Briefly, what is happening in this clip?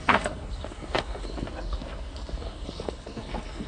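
Footsteps and movement around a wooden bus shelter.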